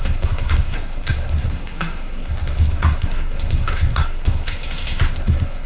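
Typing on a computer keyboard: irregular, quick keystrokes, several a second, over a low steady hum.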